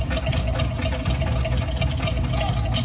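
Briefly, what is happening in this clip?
Fast Polynesian drumming, a rapid run of evenly spaced beats, loud and steady, accompanying a dance.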